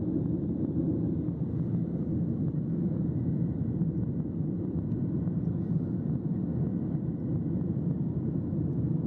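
Cabin noise of a jet airliner climbing after takeoff: its engines and the rushing air make a steady low drone, heard from a window seat inside the cabin.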